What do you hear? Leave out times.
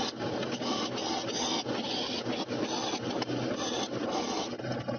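Drill press running, its bit cutting into a steel blank from an old chisel plow: a steady grinding scrape over the motor's hum.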